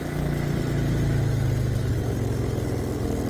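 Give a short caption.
Small youth ATV engine running, its speed rising and falling as the throttle is worked.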